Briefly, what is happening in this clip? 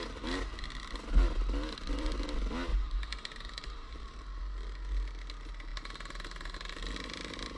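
Suzuki RM 250 two-stroke dirt bike engine revving hard and shifting through the gears at speed, its pitch repeatedly climbing and dropping. Heavy wind rumble on the microphone.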